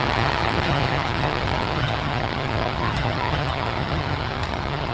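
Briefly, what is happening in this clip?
Wind buffeting the microphone in uneven gusts over a steady wash of surf.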